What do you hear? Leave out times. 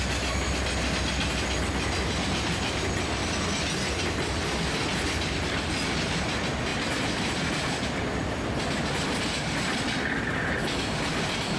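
Freight train with a Ferromex GE Super 7 diesel locomotive passing close.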